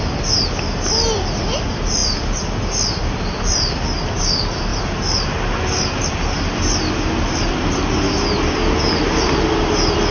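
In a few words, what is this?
bird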